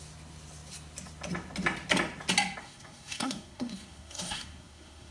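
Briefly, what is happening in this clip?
Metal clinks and knocks of motorcycle front-fork parts being handled, the loose steel fork shroud bumping against the fork tubes and yokes.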